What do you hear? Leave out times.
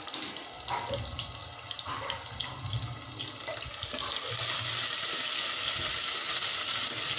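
Sliced onions sizzling and crackling in hot oil in a pressure cooker, frying until they change colour.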